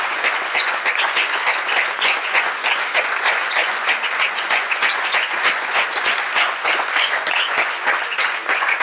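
Audience applauding, many hands clapping steadily throughout.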